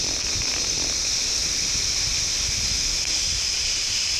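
Steady hiss of TV static, with one sharp click about three seconds in, cutting off abruptly near the end.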